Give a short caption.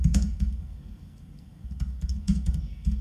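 Typing on a computer keyboard.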